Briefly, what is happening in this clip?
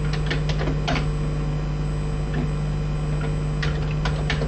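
Commodore 64 keyboard being typed on in a few short bursts of key clacks, with a few single clicks in between, over a steady low hum.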